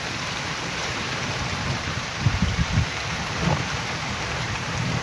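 Steady rain falling, an even hiss of drops, with a few brief low bumps in the middle.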